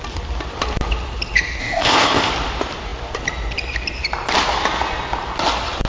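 Badminton rackets hitting the shuttlecock back and forth in a doubles rally: sharp cracks, the loudest two about two and a half seconds apart, with lighter hits between.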